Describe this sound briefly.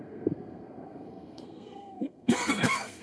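A firework shell bursting overhead with one sharp, loud bang.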